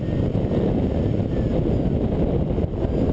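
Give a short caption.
Airflow rushing over the microphone of a camera mounted on a hang glider in flight: a steady, loud low rumble of wind buffeting.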